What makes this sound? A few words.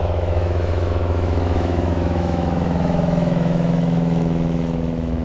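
airplane engine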